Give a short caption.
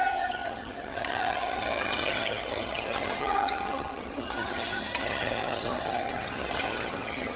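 Men's doubles badminton rally in an indoor hall: repeated sharp racket strikes on the shuttlecock, with short squeaks scattered through it.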